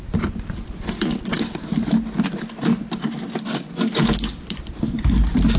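Cardboard box being handled and opened by hand: irregular clicks, scrapes and rustles of the card and flaps, with a sharper snap about three seconds in.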